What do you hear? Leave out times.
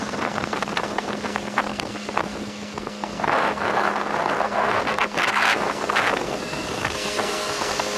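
An 8 hp outboard motor running at full throttle, driving an inflatable canoe at top speed, with bursts of rushing water and wind noise over its steady note.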